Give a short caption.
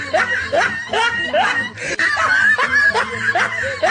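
Continuous laughter: many quick, rising chuckles one after another, starting suddenly and running on without a break.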